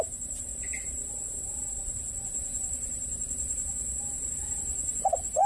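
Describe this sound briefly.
Spotted dove cooing.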